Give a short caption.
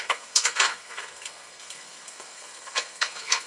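Steady hiss of rain.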